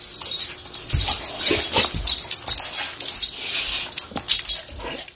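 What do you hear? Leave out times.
A cane corso and a puppy play-fighting: irregular dog vocal noises and mouthing, with scuffling as they wrestle.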